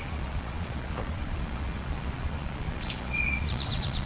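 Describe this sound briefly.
Wild birds singing.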